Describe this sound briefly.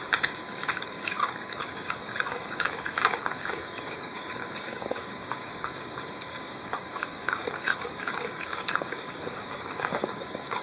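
A small dog crunching and chewing Sun Chips.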